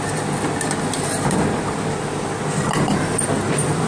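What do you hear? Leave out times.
A few light clinks and knocks from a bowl touching a stainless-steel mixer-grinder jar as thick mango pulp is poured in, over a faint steady hum. The first clink rings briefly.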